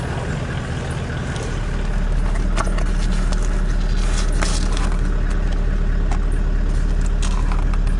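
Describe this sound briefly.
4x4 vehicle's engine running.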